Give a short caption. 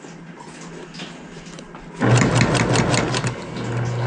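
Electric sewing machine stitching pinned quilt pieces.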